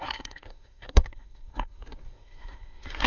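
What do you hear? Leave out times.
Pool water sloshing, gurgling and splashing around a camera moved through it, in irregular surges broken by sharp knocks and bumps on the camera.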